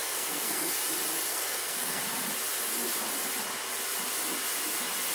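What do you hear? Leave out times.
Kärcher electric pressure washer running with a rotary patio-cleaner attachment pressed on paving slabs, making a loud, steady rushing hiss of water jets.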